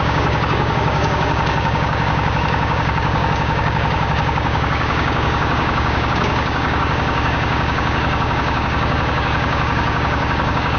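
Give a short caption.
Small diesel engine with a big flywheel running steadily, belt-driving a flat-die pellet mill as feed mash is pressed into pellets, with a steady whine running along with it.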